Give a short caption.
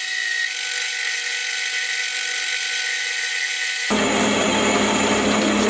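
Hafco AL250G metal lathe cutting a steel spacer: a steady hiss of boring in the centre, with faint high steady tones.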